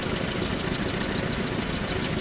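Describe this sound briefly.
Several vintage tractor engines idling together in a steady, even din.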